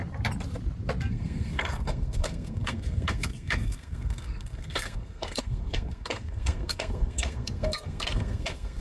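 Hand work with metal tools on stone and gravel: many sharp clicks, knocks and scrapes, first a shovel scraping mortar in a steel wheelbarrow, then a long-handled tool levering flat rocks out of stony soil, the rocks clattering.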